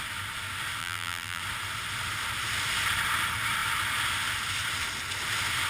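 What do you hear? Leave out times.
Steady rush of wind over a GoPro action camera together with the hiss of sliding fast over groomed snow.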